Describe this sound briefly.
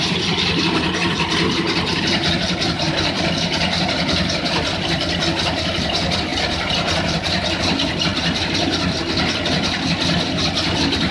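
Tractor diesel engine running steadily, with a fast, even clatter throughout.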